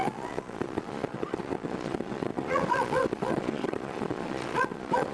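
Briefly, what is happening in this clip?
Fireworks and firecrackers popping and crackling in a dense, irregular barrage.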